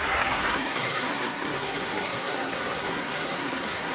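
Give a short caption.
Floodwater rushing fast through a street, a steady noise of moving water.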